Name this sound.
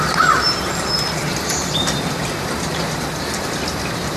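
bird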